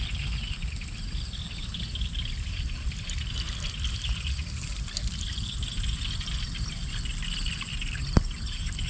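Wind buffeting the microphone, with insects chirping steadily and shrilly in the field, and a single sharp click about eight seconds in.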